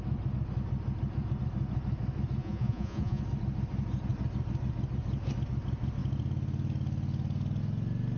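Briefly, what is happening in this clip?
Benda BD300-15 motorcycle engine idling with an even pulsing beat.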